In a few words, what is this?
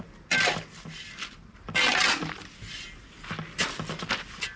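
knocking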